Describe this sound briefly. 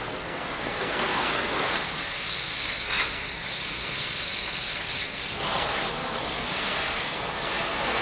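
Oxy-acetylene torch flame hissing steadily, with repeated stretches of sizzling as a damp rag is wiped over the torch-heated steel tabletop, quenching small hot spots to heat-shrink the warped plate.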